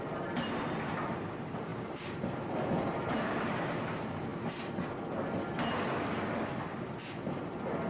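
Steady industrial din of forge-shop machinery, with a few sharp metallic clinks scattered through it.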